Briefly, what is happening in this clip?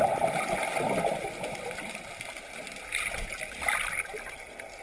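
Muffled underwater water noise heard through a GoPro's waterproof housing: gurgling and sloshing that swells now and then.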